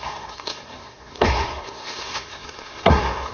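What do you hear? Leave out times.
Axe chopping into a standing tree trunk.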